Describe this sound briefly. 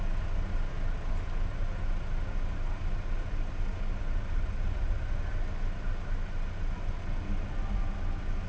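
Steady low rumble of a car engine idling, heard from inside the cabin.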